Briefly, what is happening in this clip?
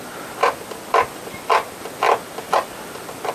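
Flat tip of a voltage-tester screwdriver scraping a solder pad on a TV's LED backlight strip, cleaning it ready for soldering.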